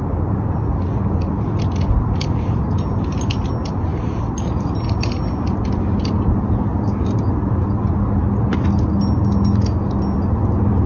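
Light metallic clinks of climbing gear (carabiners and hardware on a belay harness), scattered through the first half and again near the end, over a steady low rumble.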